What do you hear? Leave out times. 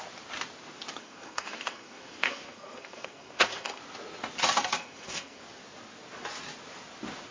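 Lenovo ThinkPad X1 Carbon laptop being handled: turned over and its bottom cover taken off, giving irregular clicks, knocks and short scrapes.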